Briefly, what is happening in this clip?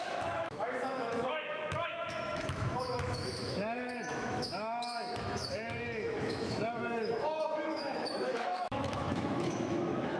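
Basketballs bouncing on a hardwood gym floor, with indistinct voices and shouts echoing in the large hall.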